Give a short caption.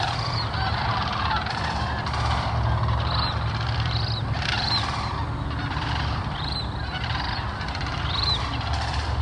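A large flock of sandhill cranes calling: a continuous chorus of overlapping calls, with many short calls standing out, over a low steady rumble.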